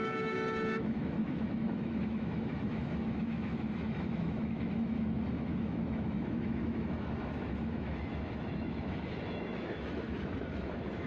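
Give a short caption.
Diesel passenger trains running side by side at speed, with a steady rumble of wheels on the rails. A two-note diesel locomotive horn sounds over it.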